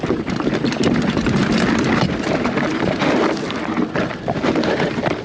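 Polygon Siskiu T8 mountain bike rolling down a loose, rocky trail: tyres crunching and slipping over loose stones, with frequent sharp knocks and rattles as the wheels hit rocks.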